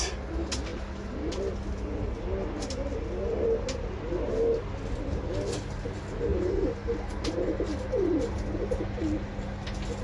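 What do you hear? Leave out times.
Several Birmingham Roller pigeons cooing over and over, their rolling coos overlapping, over a steady low hum.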